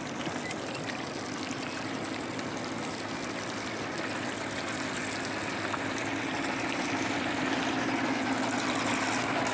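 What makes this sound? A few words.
outboard motor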